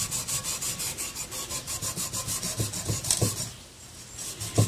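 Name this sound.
scouring pad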